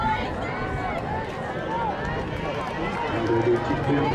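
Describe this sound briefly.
Spectators' voices chattering and calling out over one another in the stands, a steady babble with no single clear voice.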